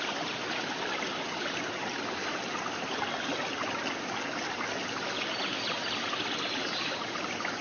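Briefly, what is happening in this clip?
Steady running water, like a stream trickling, going on without a break.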